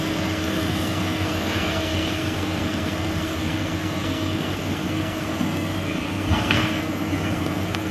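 Hydraulic excavator's diesel engine running steadily at a distance as the machine climbs a steep slope, a constant drone with a steady tone. A short louder noise about six and a half seconds in.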